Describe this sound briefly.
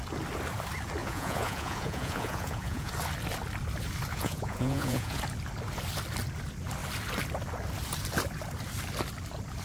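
Footsteps splashing and squelching through shallow floodwater and wet leaf litter, an irregular run of walking steps.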